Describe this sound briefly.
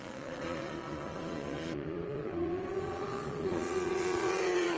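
Racing sport motorcycles at high revs going past on a circuit.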